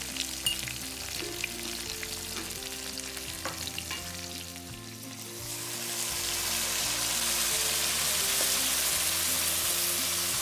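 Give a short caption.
Food frying in hot oil in a metal kadai, stirred and scraped with a metal spatula.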